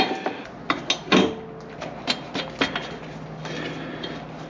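Metal clinks and taps of a wrench on the Yamaha TW200's rear drum brake rod, spring and arm hardware as it is fitted, with a short metallic ring about one and a half seconds in, then a few lighter ticks.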